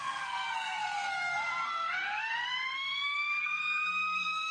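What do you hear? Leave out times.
Wailing sirens of an ambulance and a fire engine responding to a call, two sirens overlapping.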